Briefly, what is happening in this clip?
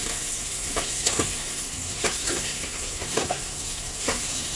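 Onions and spices sizzling in a steel kadai while a metal spatula stirs them, scraping and knocking against the pan in irregular clicks over a steady frying hiss.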